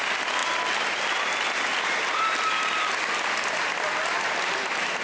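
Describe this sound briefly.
Large audience applauding steadily in a gymnasium.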